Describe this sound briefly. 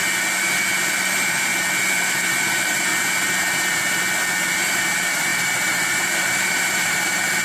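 Electric food processor motor running steadily at full speed with a high whine, its blade chopping a wet mixture of chicken and sauces.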